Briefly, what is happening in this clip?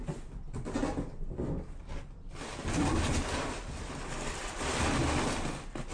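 Cardboard boxes being handled.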